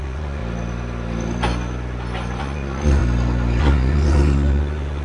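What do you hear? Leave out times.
Diesel engine of a forestry machine running steadily, with loud surges of working noise.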